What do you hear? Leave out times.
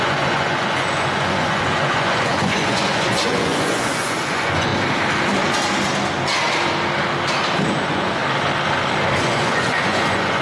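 Steady running noise of a rotor aluminium die-casting machine, a low hum under a hiss of air that cuts in and out several times.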